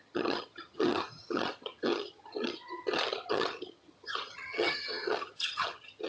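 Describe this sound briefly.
Close-up chewing of a crisp chocolate Florentine lace cookie.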